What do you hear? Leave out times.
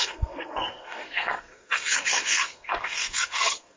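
A mason's tool scraping excess mortar off a mud-brick wall.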